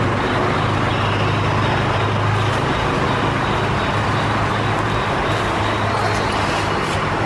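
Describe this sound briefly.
Steady low hum under a constant background noise.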